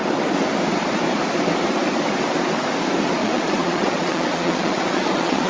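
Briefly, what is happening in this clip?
A mountain creek in flash flood, a wide torrent of muddy water rushing with a steady, unbroken noise.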